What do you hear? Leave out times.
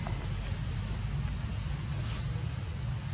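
Outdoor background noise: a steady low rumble.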